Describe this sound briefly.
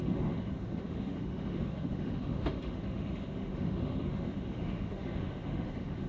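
Narrow-gauge LXD2 diesel locomotive running under way, with a steady engine drone and a few faint clicks.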